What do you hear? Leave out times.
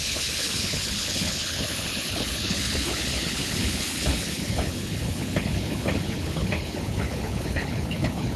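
Andrew Barclay steam tank locomotive hissing steadily as it moves slowly along the track.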